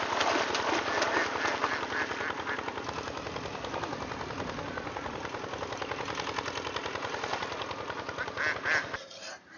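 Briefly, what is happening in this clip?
Pond water splashing and sloshing as a person bathes and swims.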